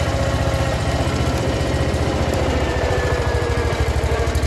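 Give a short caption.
1971 John Deere 140 H3 garden tractor's single-cylinder Kohler engine running with a fast, even beat, along with a thin whine that wavers up and down in pitch.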